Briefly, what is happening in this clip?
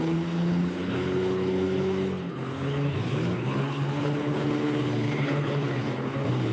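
Demolition-derby minivan engines held at high revs, rising and falling in several swells as the cars push against each other with wheels spinning in the dirt, with an occasional bang from a hit.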